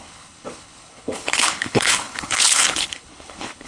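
Handling noise of the recording camera being picked up and moved: several bursts of crinkling and rustling beginning about a second in, loudest near the middle, with small knocks.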